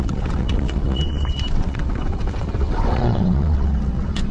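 Mercury outboard motor of a bass boat running steadily just after starting, with a short high beep about a second in.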